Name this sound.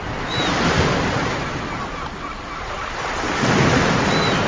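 waves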